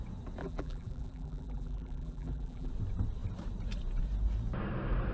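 Car interior road and engine noise recorded by a dashcam: a steady low rumble with a few faint ticks. Near the end it cuts abruptly to a louder, hissier road noise from another dashcam recording.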